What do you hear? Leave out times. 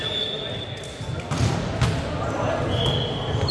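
Volleyball being played in a large gym: sneakers squeak in short high chirps on the hardwood court, the ball smacks off hands and the floor, and players' voices echo through the hall.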